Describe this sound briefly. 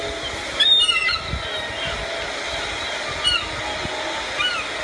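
Gulls calling: a few short cries with falling, bent pitch.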